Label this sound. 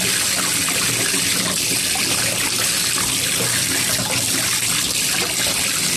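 running water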